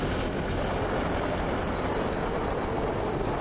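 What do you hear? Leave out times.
Loud, steady rush of wind on the microphone mixed with the running noise of a moving vehicle, heaviest in the low rumble.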